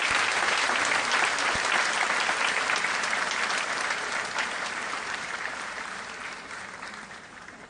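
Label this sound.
applause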